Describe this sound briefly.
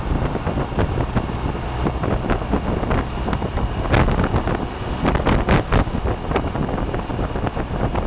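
Wind buffeting the microphone of a Suzuki Burgman 650 maxi-scooter at about 60 mph, over the steady rumble of its engine and the road. A few sharp knocks break through now and then.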